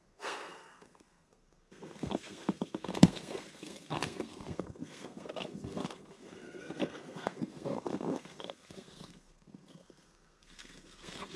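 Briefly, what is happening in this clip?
A rider hauling a fallen, loaded Honda CRF300 Rally upright on a rocky trail. Boots scuff and crunch on loose stones, the bike and its luggage knock and scrape, and he breathes hard and grunts with the effort. The sounds come in bursts.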